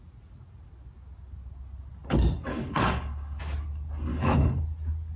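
A few wooden knocks and thunks from hand work on a wooden frame piece at a workbench, as a corner the saw left uncut is cleaned out. Four knocks come over about two seconds from halfway through, the second the loudest, over a low steady hum.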